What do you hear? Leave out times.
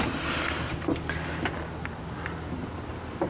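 A few light knocks and clicks.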